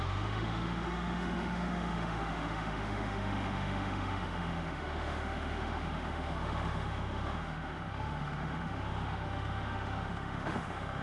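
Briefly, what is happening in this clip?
Tractor engine running hard, its speed rising and falling.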